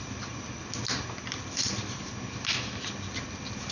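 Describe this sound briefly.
A chicken stock cube's wrapper being torn open and unfolded by hand: a handful of sharp, separate crinkles and clicks.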